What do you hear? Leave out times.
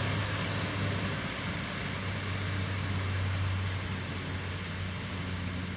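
A car driving through deep floodwater, its tyres throwing up spray with a loud rushing hiss over a low engine hum. The sound fades steadily as the car moves away.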